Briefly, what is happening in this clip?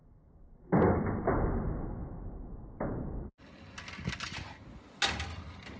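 A toy Thomas train crashing and tipping over.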